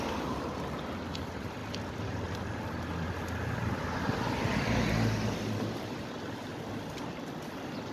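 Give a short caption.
Wind rushing over the microphone of a camera on a moving bicycle, with road noise.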